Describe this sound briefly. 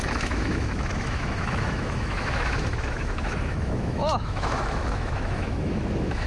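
Wind buffeting the rider's camera microphone over the steady rumble and rattle of a downhill mountain bike rolling down a rough dirt and gravel trail.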